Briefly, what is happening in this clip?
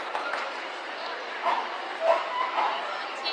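Dog-show hall din: crowd chatter with a dog barking several times among it.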